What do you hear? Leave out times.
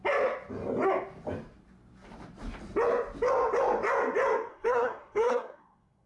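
A dog barking at its ball toy in play, in rapid runs of short, sharp barks with brief pauses between the runs.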